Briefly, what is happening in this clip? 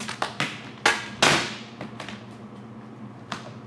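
Vinyl wrap film being lifted and handled on a car hood.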